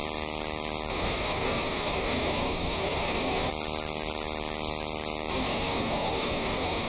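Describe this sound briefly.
Steady electrical mains hum with a faint hiss in the audio of a sewer inspection camera system.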